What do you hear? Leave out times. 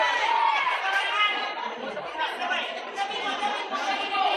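Boxing crowd in a large hall, many voices chattering and shouting over one another.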